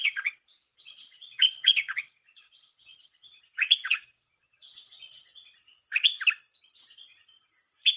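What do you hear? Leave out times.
Merbah lekir bulbuls calling.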